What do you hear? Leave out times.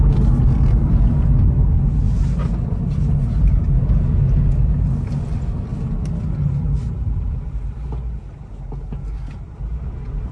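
A 2009 Honda Civic on the move, a steady low rumble of engine and road noise.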